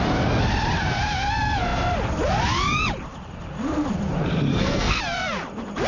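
Brushless motors of an FPV quadcopter whining, the pitch climbing steeply with each throttle punch and dropping away as the throttle is chopped, several times over, with wind rush.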